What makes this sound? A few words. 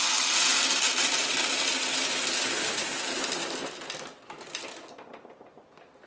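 candy pouring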